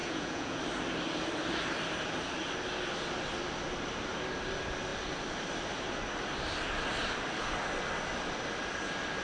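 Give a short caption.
Jet engines of an Air Do Boeing 737 at takeoff power.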